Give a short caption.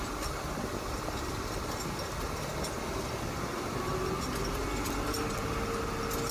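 Tractor engine running under way, heard from inside the cab.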